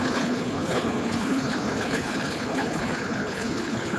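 Tamiya Mini 4WD car running around its plastic track, a steady whirring rattle, over the even background noise of a large indoor hall.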